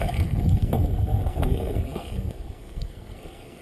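Kayak paddling in calm water: the paddle splashing and dripping over a low rumble that dies away, with a couple of light knocks, until it is nearly quiet near the end.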